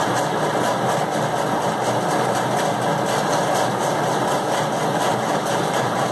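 A steady, unbroken mechanical running noise, like a motor, with no clear rhythm.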